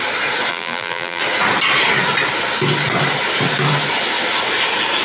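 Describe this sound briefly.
Chicken and potato pieces sizzling as they are slow-fried (kosha) in a spiced masala in a metal kadai.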